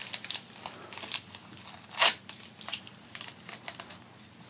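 Gift wrapping paper being torn and crinkled by small hands unwrapping a present: soft rustling with one louder tear about two and a half seconds in.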